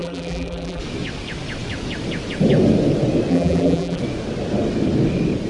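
Thunder rumbling from an approaching storm, swelling suddenly into a louder roll about two and a half seconds in and then fading, over a steady low rush of stormy wind. Just before the roll, a quick run of high ticks about six a second sounds for about a second.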